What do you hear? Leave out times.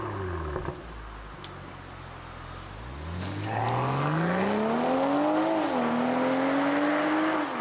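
BMW M340i's B58 turbocharged inline-six revved through a Fi Exhaust valvetronic catback, each blip rising and falling quickly. There are two sets of about four revs with a short lull between them.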